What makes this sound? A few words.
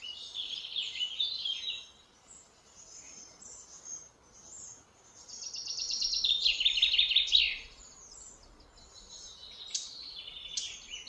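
bird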